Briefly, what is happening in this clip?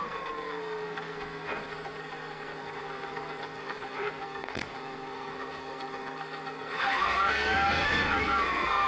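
Durafly Tundra RC plane's brushless electric motor and propeller whining.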